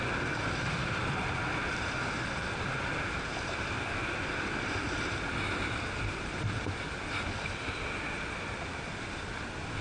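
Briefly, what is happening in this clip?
Steady outdoor background noise.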